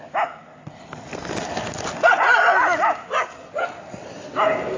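Dogs giving short barks and yips, with a longer wavering whine a little past two seconds in.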